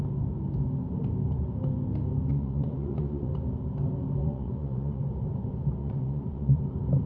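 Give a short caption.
Light, repeated slaps of a hand against a cheek, heard as faint short clicks over a steady low room hum.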